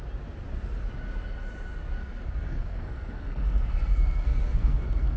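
Loud low rumble of outdoor noise with no clear single source, growing louder about three and a half seconds in, with a few faint thin tones above it.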